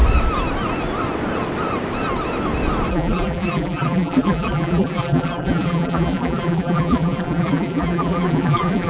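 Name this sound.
birds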